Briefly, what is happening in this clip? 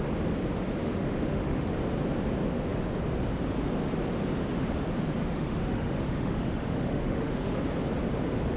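Steady wind rushing and buffeting over a GoPro action camera's microphone in paraglider flight.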